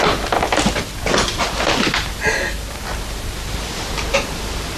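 Footsteps on a hard floor: about five soft steps, a little over half a second apart, in the first two seconds, followed by a brief faint squeak.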